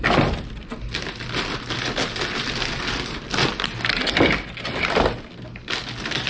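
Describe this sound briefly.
Plastic water bottles crinkling, clicking and knocking as they are pulled from a shrink-wrapped case and set into a clear plastic rack, in a steady run of irregular clicks, clunks and rustles.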